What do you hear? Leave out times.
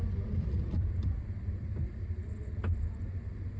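Steering assembly of a 2017 Honda Civic RS Turbo worked from full left to full right lock, giving scattered knocks over the engine's steady low idle. The noise from the steering assembly is the fault being shown.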